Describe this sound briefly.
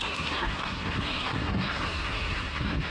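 Wind buffeting the handlebar camera's microphone as a mountain bike rides down a dirt trail, with tyre noise on the loose dirt and a few sharp knocks from the bike going over bumps.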